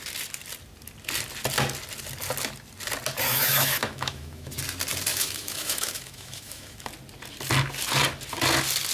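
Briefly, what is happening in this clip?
Tissue paper crinkling and rustling in irregular bursts as it is handled and cut on a sliding paper trimmer.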